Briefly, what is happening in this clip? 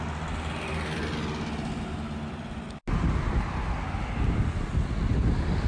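Road traffic noise.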